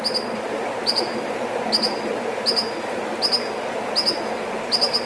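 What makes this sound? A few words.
dipper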